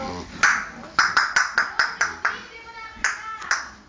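A run of sharp, sudden knocks, about ten in three seconds, several coming in quick succession in the middle.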